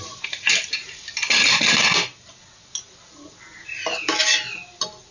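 Steel spoon clinking and scraping against the inside of a pressure cooker while scooping up boiled chickpeas. There is a louder metallic clatter about one and a half seconds in and a few light taps near the end.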